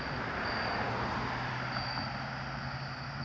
Soundscapes > Urban
Cars and crickets
This was recorded with an iPhone 14 Pro The sounds of the main street I live on. Cars rush by while the crickets chirp. Awesome
crickets, field-recording, nature, noise